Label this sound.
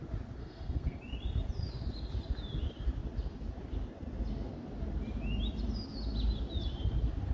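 bird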